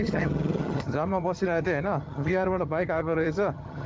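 A motorcycle engine running, its steady firing pulses loudest in the first second, then a voice talking over it for most of the rest.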